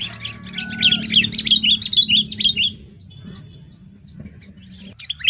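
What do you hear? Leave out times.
Sooty-headed bulbul singing.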